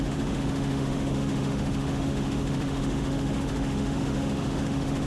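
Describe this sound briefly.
Helicopter engine and rotor running steadily: a constant, loud hum with two low steady tones, unchanging throughout.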